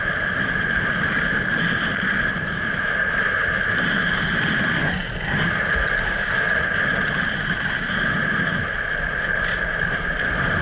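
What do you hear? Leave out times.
Steady rush of wind over the camera and the hiss of sliding on packed snow during a fast downhill run, with a few short knocks from bumps in the slope.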